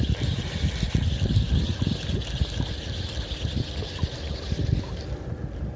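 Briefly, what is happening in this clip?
Handling noise on a phone microphone held against a jacket: fabric rubbing and wind buffeting make an uneven low rumble with rustling.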